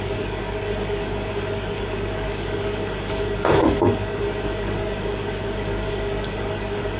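A handheld magnifier set down on a hard desktop: three quick knocks within about half a second, the first the loudest, each ringing briefly. A steady low hum runs underneath.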